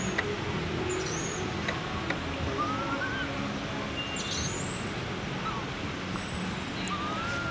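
Birds calling in the trees: a few short high chirps and two rising whistled notes, over a steady low background hum.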